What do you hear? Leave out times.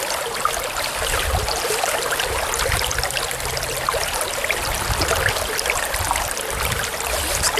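River current running over a shallow riffle, a steady rush of water.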